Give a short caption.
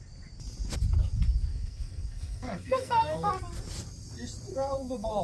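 Short stretches of voices, a child's among them, over a steady high insect chirring, with low rumbles on the microphone now and then and a few sharp clicks.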